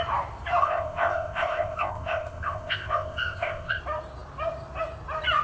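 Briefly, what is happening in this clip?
A pack of beagles in full cry, running a rabbit: many overlapping yelps and bawls going on without a break.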